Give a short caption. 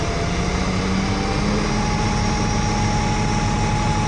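Scania G 560's V8 diesel idling.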